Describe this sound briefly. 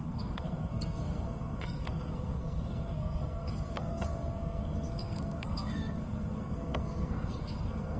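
Outdoor ambience: a steady low rumble with a faint steady hum, and scattered short bird calls and clicks.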